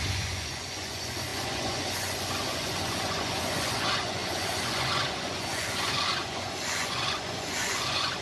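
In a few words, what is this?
truck engine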